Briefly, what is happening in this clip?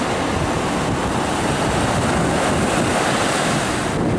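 Sea surf breaking and washing up the beach, with wind buffeting the microphone.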